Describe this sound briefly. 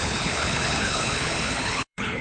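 Steel roller coaster train running on its track overhead, its wheels giving a whine of several steady tones that rise slowly in pitch over a rumble.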